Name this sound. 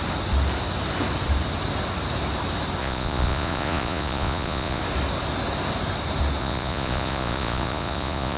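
crickets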